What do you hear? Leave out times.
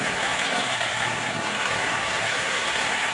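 John Deere 4105 tractor's three-cylinder turbo Yanmar diesel running as the tractor is driven.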